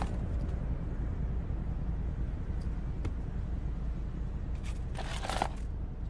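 Coins jingling and clinking as a hand rummages through loose change in a car's centre console. There are two louder rattles, one just after the start and one near five and a half seconds in, with a few small clicks between, over a low steady hum.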